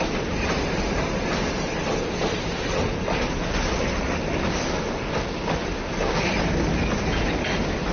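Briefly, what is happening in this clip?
Empty freight wagons, boxcars and hopper cars, rolling past close by: steel wheels clacking and knocking over the rail joints amid a steady rumble and rattle.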